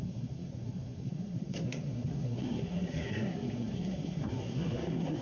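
Telephone-line noise while a caller is being patched into a radio broadcast: a steady rumbling hiss that slowly grows louder, with a couple of faint clicks.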